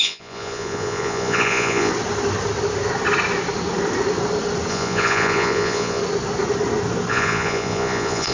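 Tropical forest ambience: a steady low drone, with a short buzzy call repeating about every two seconds. Three sharp clicks come in quick succession near the end.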